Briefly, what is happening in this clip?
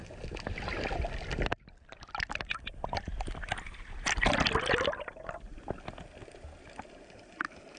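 Water sound picked up through a GoPro's waterproof housing while swimming: a muffled gurgling and sloshing with scattered small clicks.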